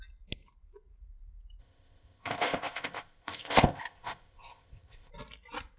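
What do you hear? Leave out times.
Close-up eating sounds: chewing a piece of sauced chicken and licking sticky fingers.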